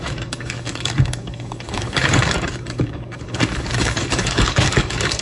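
Clear plastic bag crinkling and rustling as a fish fillet is handled inside it in dry fish-fry breading, with scattered small clicks and one sharp click about four and a half seconds in.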